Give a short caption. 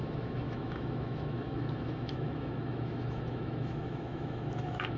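Hands crumbling blue gym chalk blocks and squeezing the loose chalk powder: soft crunching and scraping, with a few sharper crackles now and then. A steady low hum runs underneath.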